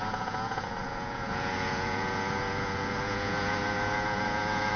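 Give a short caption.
YD100 two-stroke motorized-bicycle engine with a big expansion-chamber exhaust, running and changing pitch with the throttle.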